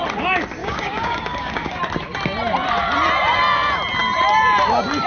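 Many children's voices shouting and cheering over one another, with scattered claps. The sound cuts off suddenly near the end.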